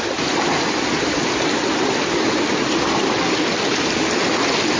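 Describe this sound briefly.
Shallow, rocky river running fast over stones.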